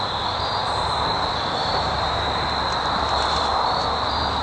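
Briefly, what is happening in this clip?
Steady high-pitched insect chorus, crickets trilling without a break, over a faint hiss of woodland air.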